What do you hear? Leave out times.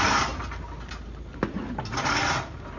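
Kitchen utensils scraping and rubbing against cookware in about five short strokes.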